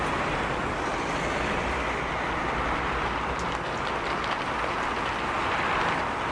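Heavy rain falling on a city street, a steady hiss with a low rumble of traffic underneath.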